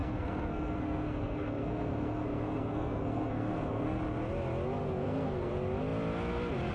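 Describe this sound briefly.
Dirt late model race cars' V8 engines running hard around a dirt oval, loud and continuous. The engine pitch rises and falls a few times as the cars get on and off the throttle through the turns.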